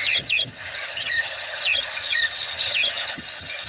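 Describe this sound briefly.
Tropical rain forest chorus: a steady high insect drone.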